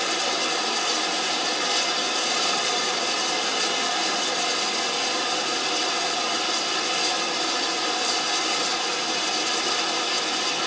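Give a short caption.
Steady hiss of escaping steam from a standing BR Standard Class 5 4-6-0 steam locomotive, No. 73082, with a constant tone-laden rush that neither rises nor falls.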